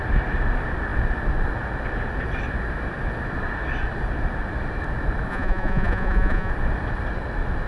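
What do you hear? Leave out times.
Steady rumbling outdoor noise with wind gusting against the microphone and a constant high whine running through it.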